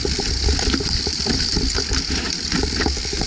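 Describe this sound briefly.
Evil Insurgent full-suspension mountain bike running down a rough trail: steady tyre and wind rumble with many quick clicks and rattles from the bike and ground.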